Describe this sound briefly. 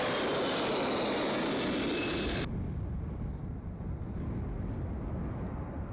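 KC-135R Stratotanker jet engines at takeoff power: loud, steady engine noise with a high whine that slides down in pitch as the jet passes and climbs away.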